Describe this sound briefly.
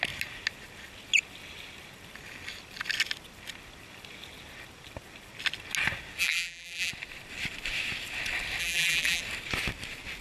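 Jacket fabric rustling against a chest-worn camera as the wearer moves and steps about, with a few sharp clicks and knocks of handling.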